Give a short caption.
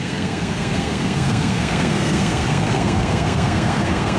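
Wind rumbling and buffeting on the phone's microphone at the beach: a steady rush that grows gradually louder.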